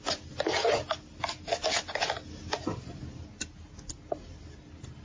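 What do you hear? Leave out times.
A metal spoon scraping thick sauce out of a plastic blender beaker: a string of short scrapes and knocks against the plastic.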